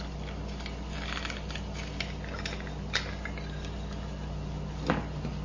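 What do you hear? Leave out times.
Hand-held citrus press squeezing lime juice into a glass bowl: scattered clicks and knocks of the press and bowl, with a few short wet squeezing sounds.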